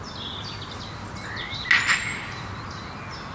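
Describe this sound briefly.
Two wooden boards slapped together far off across an open field: six sharp claps, in two groups of three, each trailed by a short echo. Birds chirp faintly between the claps.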